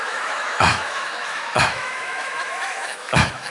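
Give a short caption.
Congregation laughing and chuckling in a large hall.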